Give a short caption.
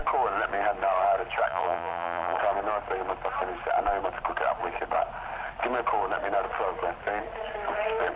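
Speech heard over a telephone line, thin and narrow-sounding like a recorded answering-machine message.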